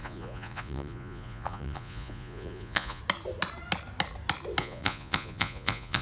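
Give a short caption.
A hammer taps a steel screwdriver used as a chisel, chipping along the joints of old stone paving slabs.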